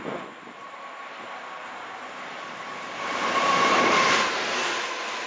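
A diesel-hauled train passing close by at speed, getting loud about three seconds in, with a steady high tone over the rush of the wheels.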